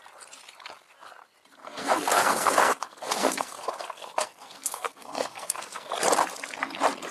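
Electric trike riding over rough desert gravel: tyres crunching on loose stones and the frame rattling, in irregular bursts, loudest about one and a half to two and a half seconds in.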